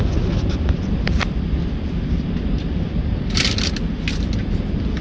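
Car driving on a gravel road, heard from inside the cabin: a steady low rumble of tyres and engine. A few sharp clicks break through, one about a second in and a quick cluster a little past halfway.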